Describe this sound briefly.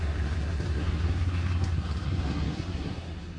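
Diesel-electric freight locomotives running light past at close range, a deep steady engine rumble.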